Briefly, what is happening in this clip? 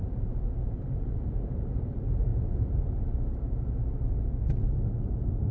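Steady low rumble of a car's tyres and engine heard inside the cabin while driving along a road, with a few faint ticks.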